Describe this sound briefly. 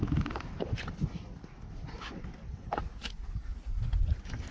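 A man breathing hard and grunting with effort as he wades through deep mud and clambers back into a kayak, with scattered knocks and scrapes against the hull.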